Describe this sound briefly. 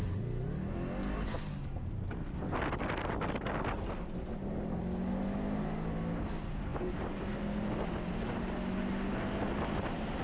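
Subaru WRX STI's turbocharged flat-four engine driven hard on track, heard from inside the cabin.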